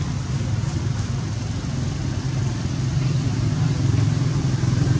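An engine running steadily with a low hum, growing gradually louder toward the end.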